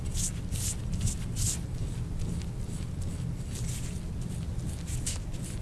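Metal soft-tissue scraping tool stroking across oiled skin on the back: a series of short swishing scrapes, about two a second, over a low steady hum.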